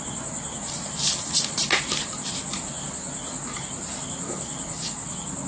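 A few sharp clicks and taps of a plastic ruler and pen being handled and laid down on paper, the loudest about two seconds in. Under them a steady high whine and a faint chirp repeating about twice a second.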